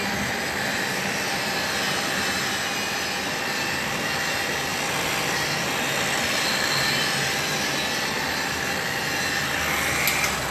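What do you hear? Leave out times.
Electric rotary polisher with a wool buffing pad running steadily against a boat hull: a constant motor whine with a faint steady hum.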